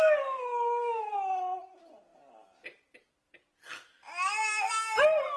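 A husky howl-talking: a drawn-out wavering call that slides down in pitch over about two seconds, then another falling call near the end. Between the two calls a baby answers with a short high squeal.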